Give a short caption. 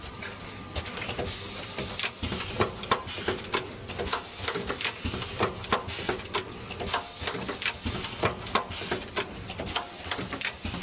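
Automated connector assembly machine running.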